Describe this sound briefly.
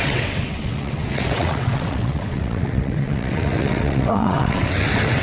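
Small waves washing up onto a sandy shore in several surges, over a steady low rumble of wind on the microphone.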